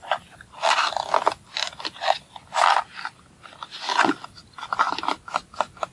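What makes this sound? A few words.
matchbox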